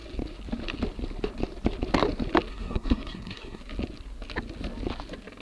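Tyres of a Motobecane Fantom Cross gravel bike rolling over a loose dirt and gravel road: an irregular crackle and clicking of stones under the tyres over a low rumble, easing off toward the end.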